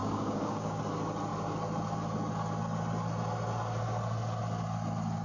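Kubota MU4501 tractor's four-cylinder diesel engine running steadily at about 2000 rpm under load, driving a 6 ft Shaktiman rotavator whose blades churn the soil.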